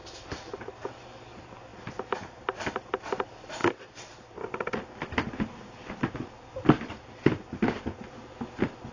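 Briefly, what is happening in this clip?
Aussie labradoodle puppies (Australian Shepherd × Labradoodle) scuffling and play-fighting on soft bedding, with an irregular patter of paws and small knocks and a few short yips.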